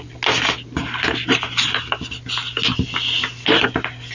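A sheet of printer paper being handled and folded by hand into a paper airplane: a scattered series of short, faint paper rustles, crinkles and creasing strokes as the folded layers are flipped and pressed flat.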